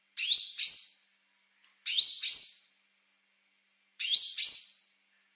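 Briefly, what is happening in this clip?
Female blue-masked leafbird (cucak kinoi) calling in fast, closely packed phrases.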